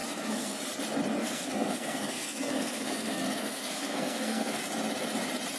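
TDT-55 tracked skidder's diesel engine running hard under load with its tracks churning in snow, as the machine works to climb off a stump it has hung up on. The sound is loud and steady throughout.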